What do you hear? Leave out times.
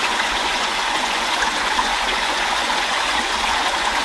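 Small upland stream babbling steadily, with no breaks or changes.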